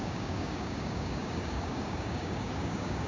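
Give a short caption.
Steady rush of fast-flowing river water.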